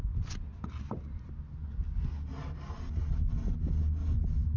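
Rough-sawn green 2x6 lumber scraping and rubbing against other boards as a gloved hand shifts a joist into place, with a run of short scraping strokes in the second half. A steady low rumble lies underneath.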